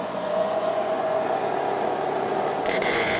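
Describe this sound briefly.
MIG welder arc crackling and sizzling as steel flat bar is welded onto a steel oil tank: a few short sputtering starts.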